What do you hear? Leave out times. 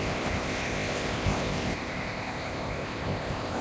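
Ocean surf breaking and washing up a sandy beach, mixed with wind on the microphone, a steady rushing noise.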